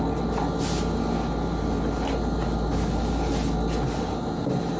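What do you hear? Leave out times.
Handling of cloth trousers on a sewing-machine table: a few short knocks and rustles.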